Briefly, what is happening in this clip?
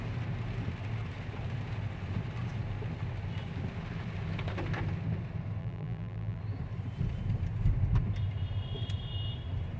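Car cabin noise while driving on a rain-soaked road.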